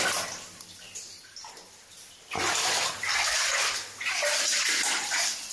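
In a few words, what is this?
footsteps in water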